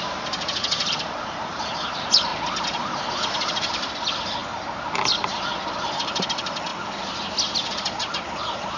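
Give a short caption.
Emergency vehicle siren.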